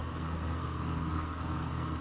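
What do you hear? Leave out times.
Cabin drone of the Aero Commander L-26B's twin piston engines in level flight, steady throughout.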